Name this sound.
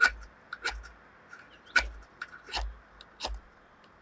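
ferro rod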